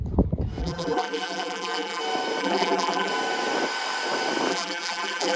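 A boat travel lift's engine and hydraulics running with a steady whine of several tones as it lowers a motor yacht in its slings toward the water. About half a second in, a low rumble gives way to the whine.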